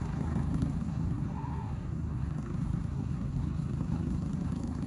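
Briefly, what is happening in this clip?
Toro Wheel Horse ride-on mower's engine running steadily as it is driven around, fading somewhat as the mower moves off and growing louder again as it comes back.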